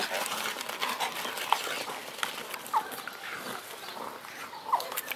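Two grey wolves fighting: rough snarling and scuffling noise, with a few short high yelps about one and a half, two and a half and four and a half seconds in.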